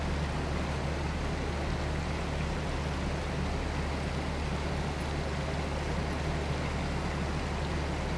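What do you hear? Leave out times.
Steady low rumble with an even hiss over it, unchanging throughout.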